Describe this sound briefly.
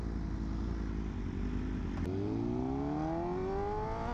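BMW M1000RR's inline-four through a full titanium SC-Project exhaust, running at steady low revs.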